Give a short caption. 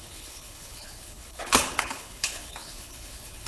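Irregular light clicks and knocks from someone walking and handling a camera in an empty room.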